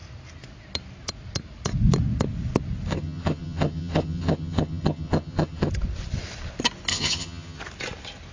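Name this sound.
hatchet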